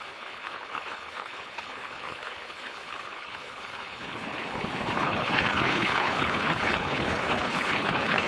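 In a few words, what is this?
bicycle tyres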